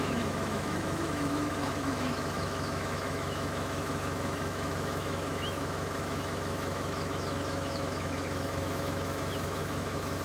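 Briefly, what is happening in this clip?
Vehicle engine idling steadily, with faint high chirps now and then.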